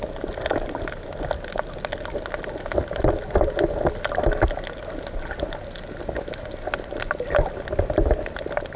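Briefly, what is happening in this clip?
Muffled underwater sound through a camera's waterproof housing: water sloshing and gurgling, with many irregular knocks and clicks.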